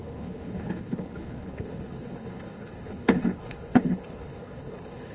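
Honey bees buzzing steadily around their disturbed colony, torn out of a truck's wheel well. Two sharp knocks, less than a second apart a little past halfway, each with a short rattle after it, stand out over the buzzing.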